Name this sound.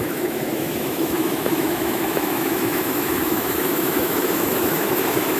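stream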